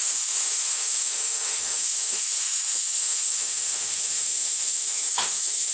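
Butter-and-flour roux sizzling steadily in a hot frying pan as milk is poured in slowly and stirred with a wooden spoon, the first stage of a béchamel sauce. A single short knock near the end.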